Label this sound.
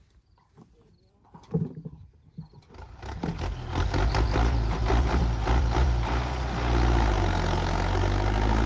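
tractor engine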